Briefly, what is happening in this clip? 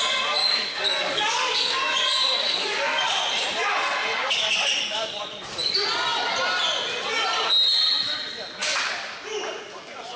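Basketball game in a large gym: a ball bouncing on the hardwood court among shouting voices.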